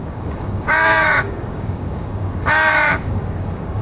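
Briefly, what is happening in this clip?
Hooded crow cawing.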